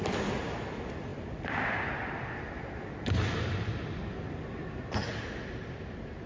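Honor guard's ceremonial slow-march boot stamps: four sharp, echoing strikes spaced about one and a half to two seconds apart.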